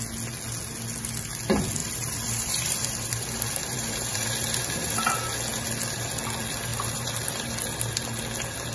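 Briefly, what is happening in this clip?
Glasses of water being poured into a hot pot of fried chickpeas and masala.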